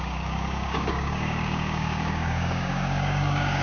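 New Holland tractor's diesel engine working under load as it hauls a fully loaded trolley of earth, a steady engine note that shifts pitch about a second in and climbs near the end.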